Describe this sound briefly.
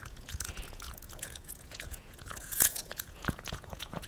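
Italian greyhounds crunching and chewing hand-fed popcorn right under a microphone: irregular crisp crunches and mouth sounds.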